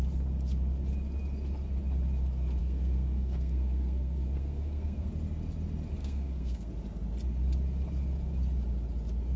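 Ford Raptor's twin-turbo V6 running steadily at low revs, heard from inside the cab as the truck crawls up a rocky trail, with a few light clicks and rattles.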